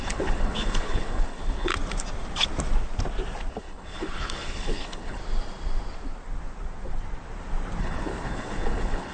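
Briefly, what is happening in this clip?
Wind buffeting the microphone as a steady, gusting rumble, with scattered sharp clicks and knocks from a landed largemouth bass being handled and unhooked on the boat deck.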